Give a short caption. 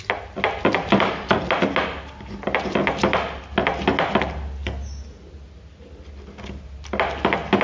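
Stone pestle (ulekan) grinding chillies, tomatoes and shrimp paste into sambal terasi in a small stone mortar (cobek): bursts of quick rubbing and knocking strokes, stone on stone, with short pauses between.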